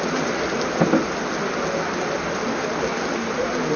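Heavy rain falling steadily on trees, grass and paving, with one brief thump about a second in.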